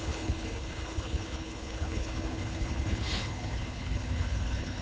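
Pond vacuum running, its motor making a steady hum over a low rumble, with a brief hiss about three seconds in.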